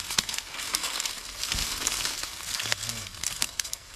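Dry leaves and stems crackling and snapping as they are handled and broken, many sharp cracks over a steady rustle.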